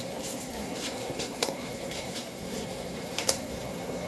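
Day-old rotis being handled and torn into small pieces by hand: faint dry crackling and rustling, with a sharper crack about three and a half seconds in.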